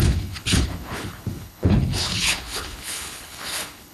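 Soft footsteps on a stage floor, then a cane-seated tubular steel chair being moved and sat on: a few faint thumps, then a quieter rustle as the man settles.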